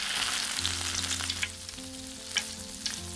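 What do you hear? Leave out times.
Food sizzling as it fries in hot oil in a miniature pan.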